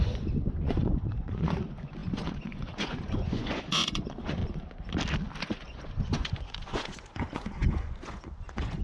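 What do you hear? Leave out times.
Stones crunching and clattering under footsteps and the tyres of a loaded touring bicycle pushed across a stony shore, with irregular knocks and rattles from the bike and its bags.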